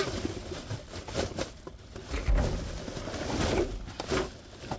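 Rummaging through trash in a dumpster: plastic bags and packaging rustling and crinkling, with scattered knocks of items being moved. A heavy thump comes about two and a half seconds in.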